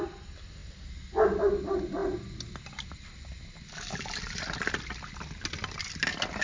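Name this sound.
water sloshing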